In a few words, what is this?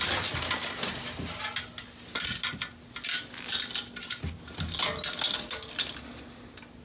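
bike rack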